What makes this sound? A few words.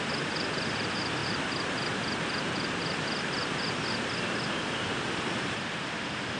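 rain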